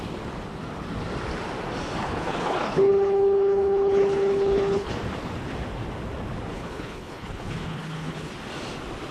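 Waves washing against jetty rocks, with wind on the microphone. About two and a half seconds in, a horn sounds one steady note for about two seconds. The sound drops out abruptly near the end.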